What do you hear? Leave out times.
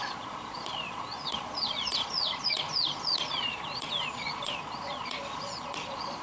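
Male red-crested korhaan clicking with its beak, the loud single clicks that open its courtship call.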